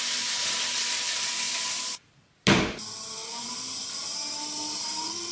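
Electric potter's wheel running, a steady motor hum under the hiss of a wet sponge and hands on the wheel head. The sound drops out for half a second, then a sharp knock about two and a half seconds in; after it the motor hum steps up in pitch as the wheel speeds up while clay is centred.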